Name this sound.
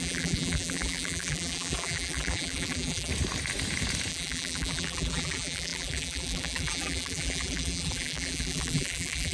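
frying food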